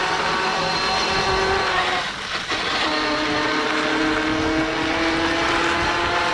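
Electric auto-rickshaw's motor whining steadily as it drives over sand, over a steady rushing noise. The whine dips and settles at a lower pitch about two and a half seconds in.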